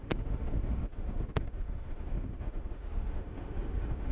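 Wind buffeting a motorcycle-mounted microphone over the low rumble of a Honda NC750X riding along a wet road, with two sharp clicks about a third of a second and one and a half seconds in.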